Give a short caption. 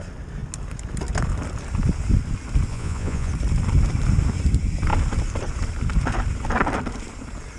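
Wind buffeting the microphone over the rumble of mountain-bike tyres on a dirt trail, with frequent sharp clicks and rattles from the bike over bumps.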